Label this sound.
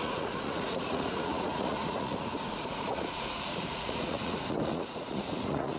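jet engine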